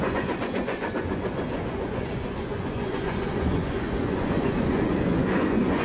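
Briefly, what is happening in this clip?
Loaded coal train cars rolling past close by: a steady rumble with the rhythmic clickety-clack of wheels over the rail joints, swelling and easing slowly, and faint high wheel squeals now and then.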